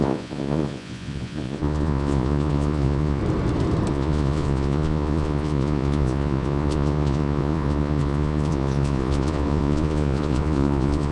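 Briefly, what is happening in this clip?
Car being driven, with steady engine and road noise heard from inside the cabin.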